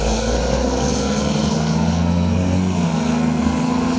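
Diesel engine of a motor grader ploughing snow, running steadily with its pitch rising slightly partway through, over a steady hiss of blizzard wind.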